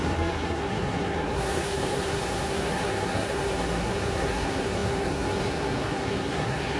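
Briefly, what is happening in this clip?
Steady machine hum made of several fixed tones that hold their pitch throughout.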